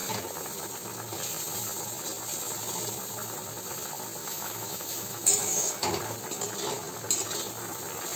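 Spiced gravy with gram-flour fritters and potatoes boiling hard in a kadai: a steady bubbling and light sizzle, with a few short louder noises around five and a half and seven and a half seconds in.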